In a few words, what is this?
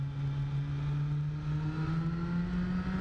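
motorcycle engine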